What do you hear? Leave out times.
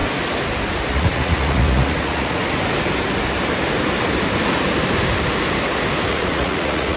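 Steady rush of ocean surf.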